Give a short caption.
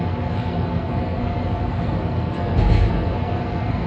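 A climber's hands and feet hitting the holds of a steep Kilter board.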